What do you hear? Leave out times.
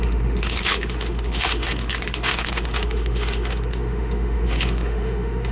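Foil wrapper of an Upper Deck hockey card pack being crinkled and torn open.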